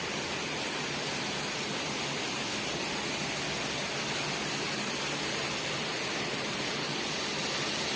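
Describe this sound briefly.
Heavy rain falling outside, a steady, even rushing hiss.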